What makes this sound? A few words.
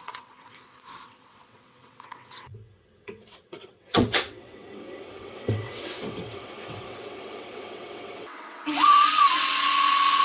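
CNC router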